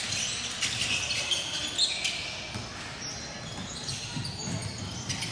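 Indoor court game sounds: sneakers squeaking on the floor and a ball bouncing, with echo from a large gym.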